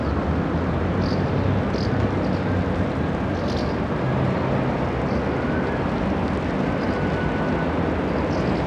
Berlin, Leibzigerstrasse, Deutschland - Stadtambi, Morgens
Auf dem Balkon. 23. Stockwerk.